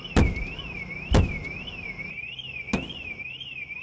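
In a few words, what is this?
car alarm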